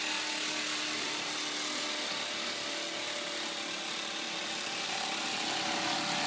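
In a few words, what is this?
electric knife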